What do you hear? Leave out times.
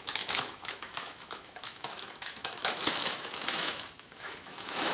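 Cardboard cereal box being handled: flaps scraping and rustling, with scattered small clicks and taps.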